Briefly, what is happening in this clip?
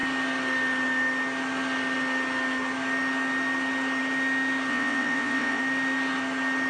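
1976 Hoover Junior U1012 upright vacuum cleaner with a metal fan, running steadily while drawing through its hose and attachment tool. It gives a constant motor hum with a high whine above it.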